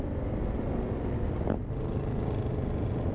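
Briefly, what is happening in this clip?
Indian V-twin motorcycle engine running at road speed through curves, its pitch rising and falling repeatedly with the throttle, over a steady rush of wind noise.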